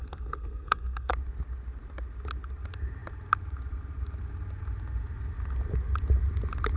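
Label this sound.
rainstorm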